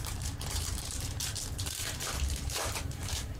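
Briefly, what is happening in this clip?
Foil wrapper of a trading-card pack being torn open and crinkled in the hands.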